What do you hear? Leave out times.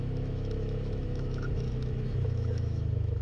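Polaris RZR RS1 side-by-side's parallel-twin engine running under way.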